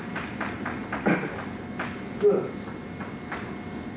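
Chalk tapping and scraping on a blackboard in quick short strokes as letters are written, with one sharper knock about a second in.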